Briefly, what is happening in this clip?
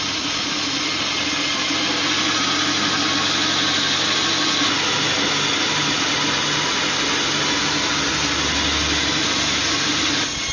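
Band sawmill blade cutting lengthwise through a teak log, a loud steady sawing noise from the machine that shifts in pitch a few times.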